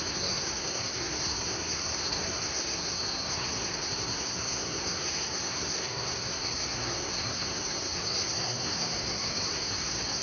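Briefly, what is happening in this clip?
A steady chorus of night-singing insects, a high-pitched trilling that never breaks, over a faint hiss.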